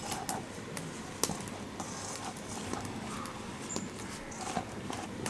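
A dry mix of gram flour, rice flour and spices being stirred together in a bowl: faint, scattered soft taps and clicks.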